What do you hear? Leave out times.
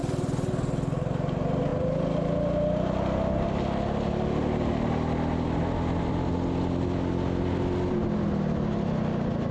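196 cc single-cylinder go-kart engine running hard under load as the kart is driven.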